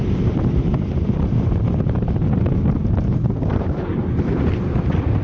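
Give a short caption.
Heavy wind buffeting the microphone on a small boat running fast, with the outboard motor running at speed and water rushing past the hull underneath.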